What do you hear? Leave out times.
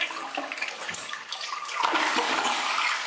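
Toilet flushing.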